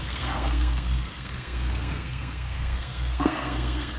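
Steak and chicken pieces sizzling in a frying pan, a steady hiss over a low steady hum. One short knock comes about three and a half seconds in.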